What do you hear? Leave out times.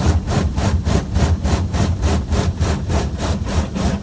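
AUTEC EV-2 automatic car wash working over the car, heard from inside the cabin.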